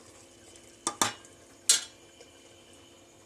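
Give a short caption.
Metal spoon clinking and scraping against a pressure cooker pot while thick chickpea curry is stirred.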